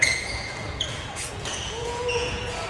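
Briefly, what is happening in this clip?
Badminton rackets hitting a shuttlecock: many short, sharp hits scattered throughout, over the voices of players talking in the background.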